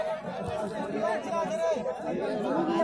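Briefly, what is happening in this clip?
Spectators chattering, many voices overlapping at once with no single voice standing out.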